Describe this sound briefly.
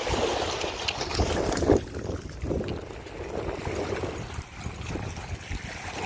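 Dogs running and splashing through shallow seawater at the water's edge: irregular splashing of paws in the water.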